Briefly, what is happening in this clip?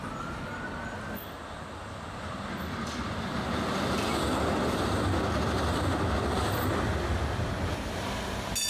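Trams running on street rails in city traffic.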